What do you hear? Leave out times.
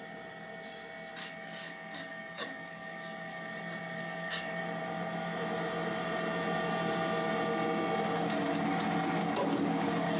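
Punch press running with a steady machine hum of several held tones that swells slowly, with a few sharp metal knocks as the steel wheel-disc blank is shifted and punched.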